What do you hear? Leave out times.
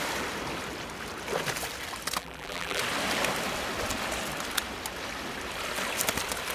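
Surf breaking and washing up the beach, swelling and easing in slow waves, with scattered light clicks and knocks over it.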